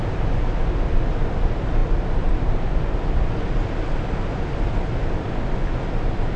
Soundscapes > Urban
Subject : Date YMD : 2025 August 11 Early morning : Location : Albi 81000 Tarn Occitanie France. NT5 with a omni capsule (NT5-o). Weather : 24°c ish 60% humidity clear sky, little to no wind (said 10km/h, most locations I was was shielded) Processing : Trimmed and normalised in Audacity.